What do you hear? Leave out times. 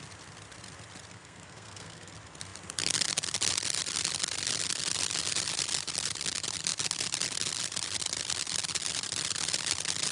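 Black Cat Tropical Thunder ground fountain hissing as it sprays sparks.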